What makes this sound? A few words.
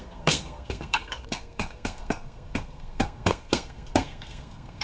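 knocking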